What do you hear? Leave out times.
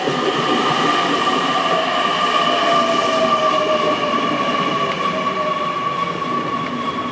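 JR Kyushu 813 series electric train running past along the platform. Its motors and inverter give a whine, with one tone falling steadily in pitch, over the rumble of wheels on rail.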